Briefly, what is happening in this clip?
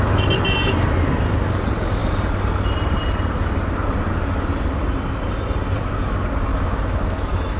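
Busy road traffic heard from a motorcycle in slow city traffic: a steady low rumble of engines and wind, with short horn toots from surrounding vehicles.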